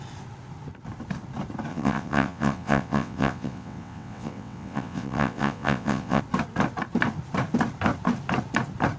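Thread being wound onto a cricket bat handle as the bat is turned over and over by hand. About a second in, a regular rubbing and knocking begins, roughly three or four strokes a second, and it keeps going.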